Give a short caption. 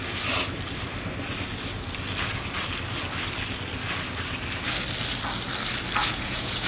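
Plastic-gloved hands rubbing wet spice marinade over a raw whole goat carcass.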